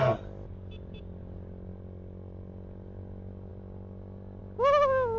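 Suzuki Satria FU motorcycle running steadily at cruising speed, heard from the rider's seat. About five seconds in, a loud tone slides down in pitch for under a second.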